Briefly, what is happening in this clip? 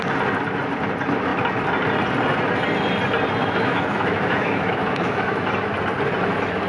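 Motorized sugarcane juice crusher running steadily, its grooved steel rollers turning.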